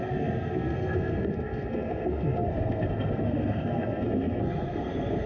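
Muffled underwater noise recorded beneath the sea: a dense, steady low rumble of water with faint scattered crackles, likely from the diver's scuba bubbles.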